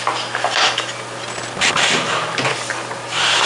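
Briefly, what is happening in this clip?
A sheet of paper being handled and folded by hand: rustling.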